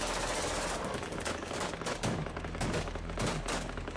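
Machine-gun fire: rapid automatic bursts of many shots a second, densest just under half a second in.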